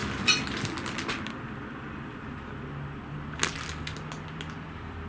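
Clear plastic bag crinkling as a pair of packaged brake levers is handled in it: a flurry of short crackles in the first second and a half, and one sharper crackle about three and a half seconds in.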